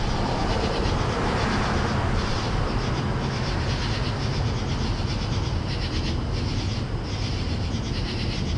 Soundscapes > Urban
AMBSubn-Summer Neighborhood at Night, crickets, trains, passing traffic, Gampa and Gandy's Porch QCF Tarrant City Alabama
Front Porch of my Gampa and Gandy's house in Tarrant City, Alabama on a hot summer night. Crickets, passing traffic.
Crickets, neighborhood, Night, Summer, Traffic